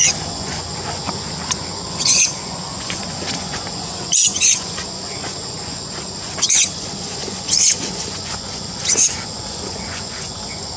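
Steady high-pitched insect drone, broken by short, sharp, high-pitched squeaks every one to three seconds, about eight in all, which are the loudest sounds.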